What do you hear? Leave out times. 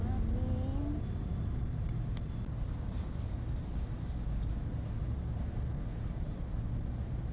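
Wind rumbling steadily on the action camera's microphone.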